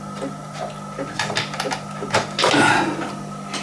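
Clicks and knocks of plastic and metal as the case of a Weller WSD 80 soldering station is handled and opened, and its front panel with the circuit board comes out. A sharper knock sounds about two and a half seconds in.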